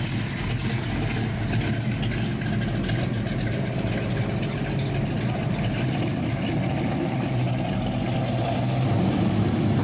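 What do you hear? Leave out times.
Engines of classic cars and hot rods (a late-1960s Ford Mustang fastback, a Cobra-style roadster, a 1930s-style coupe hot rod) running at low speed as the cars drive past one after another, with a steady low engine note.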